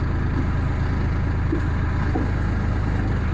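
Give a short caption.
Branson compact tractor's diesel engine running steadily while it powers the rear backhoe, with a few short knocks as the bucket works the frozen gravel.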